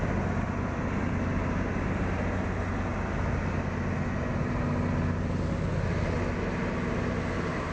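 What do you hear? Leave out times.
Lippmann 4800R portable impact crusher plant running at work crushing shell rock: a loud, steady drone of its diesel power unit and crusher together, with a constant hum under a broad grinding rush.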